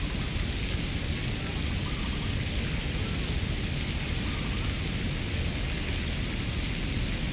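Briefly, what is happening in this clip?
Steady outdoor ambience: an even hiss over a low rumble.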